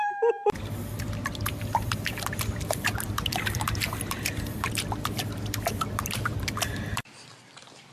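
A pug puppy paddling in a swimming pool, its paws slapping the water in quick irregular splashes over a steady low hum, cutting off suddenly near the end. Just before the splashing, a short high call that falls in pitch.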